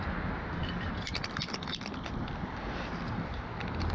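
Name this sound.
road traffic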